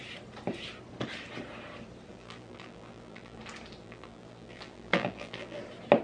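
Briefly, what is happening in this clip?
A spoon scraping and knocking against a mixing bowl as thick ricotta filling is stirred and scooped into a plastic bag, in irregular clicks and knocks.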